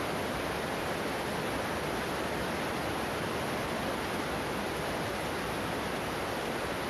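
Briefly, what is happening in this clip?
Heavy rain falling steadily on garden trees and plants: a dense, even hiss with no thunder claps.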